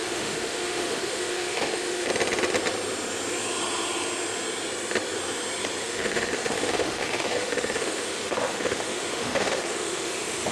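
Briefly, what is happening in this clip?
Kenwood electric hand mixer running steadily with a high whine, its twin beaters whisking egg whites with caster sugar. Short clicks come through as the beaters knock against the plastic bowl.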